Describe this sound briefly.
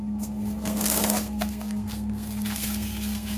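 Soft rustling and crinkling of disposable diapers being rolled and tucked into place, with a few light taps, over a steady low hum.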